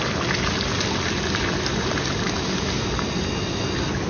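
Maple sap boiling hard in the pans of a 2x6 Smoky Lake Corsair evaporator: a steady, even bubbling rush.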